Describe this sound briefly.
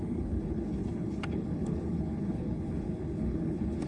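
Steady low rumble inside a jet airliner's cabin as the plane taxis after landing.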